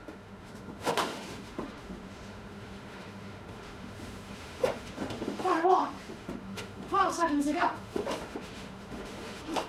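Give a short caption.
Mini hockey play on a carpeted floor: a handful of sharp knocks from plastic sticks and ball, with bursts of children's shouting between them.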